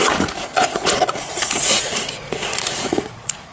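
A white cardboard box being opened by hand: a few sharp knocks and scrapes of the cardboard at the start, then a longer rustle as the lid comes up, and one sharp tap near the end.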